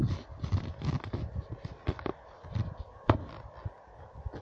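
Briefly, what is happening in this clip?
Footsteps and rustling through grass and brush, with irregular crackles and handling knocks on a hand-held phone's microphone.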